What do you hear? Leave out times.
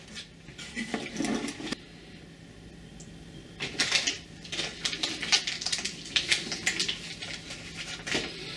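Irregular metallic clinks and knocks of parts and tools being handled while a wheel is fitted onto its hub.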